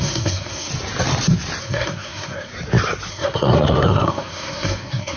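Six-week-old French bulldog puppies play-fighting: short dog sounds, scuffling and small clicks of paws and mouths. One louder noise lasts under a second about three and a half seconds in.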